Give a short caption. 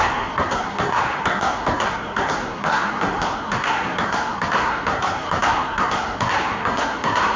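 Table tennis rally.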